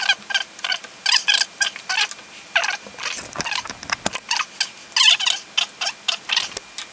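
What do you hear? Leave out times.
Quick, irregular metallic clicks and ticks, often in short clusters, from tools and the spirit level being handled on a lathe while its levelling screws are adjusted.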